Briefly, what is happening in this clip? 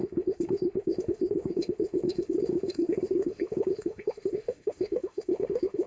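Close-miked ASMR trigger sound: fingers rapidly crackling, squishing and tapping on a round translucent prop, a dense, fast run of small strokes.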